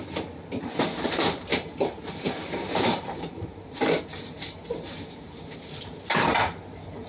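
Containers and jars being moved about on refrigerator shelves: a string of short knocks and clinks, with one louder scraping clatter about two-thirds of the way through.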